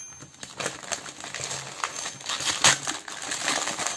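Crinkling and rustling of butterfly-print gift wrapping being pulled open by hand, with a louder crackle near three seconds in.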